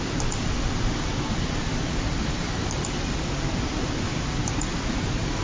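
Computer mouse button clicking: three quick double clicks spread over several seconds, over a steady low hiss of background noise.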